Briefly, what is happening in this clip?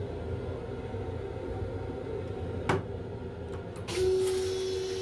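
Long Island Rail Road M7 railcar toilet flushing in several bursts of rushing water and suction, each with a steady motor hum, over the constant rumble of the moving train. A few sharp clacks of the toilet fittings come before the flush.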